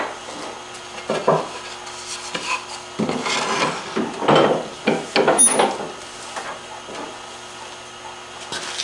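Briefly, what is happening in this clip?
Wooden boards and small hand tools being handled on a wooden workbench: scattered knocks and clicks.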